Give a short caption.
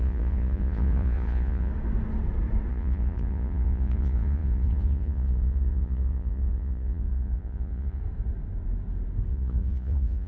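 Inside the cabin of a 2016 Lexus RC300 on the move.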